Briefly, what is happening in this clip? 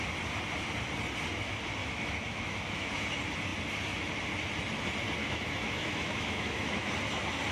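A Norfolk Southern mixed freight train rolling steadily past, its cars' wheels rumbling and clattering on the rails without a break.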